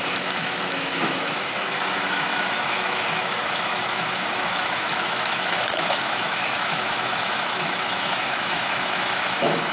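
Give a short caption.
Diesel engine of a crane-equipped boom truck running steadily.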